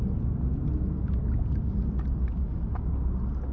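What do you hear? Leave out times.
Steady low rumble of wind buffeting the microphone on open water, with a few faint clicks scattered through it.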